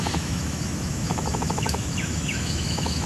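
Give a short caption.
Forest ambience: a steady high insect drone, with clusters of short rapid chirps from insects or birds, over steady low background noise.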